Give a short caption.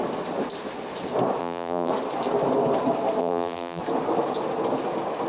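Steady rain falling.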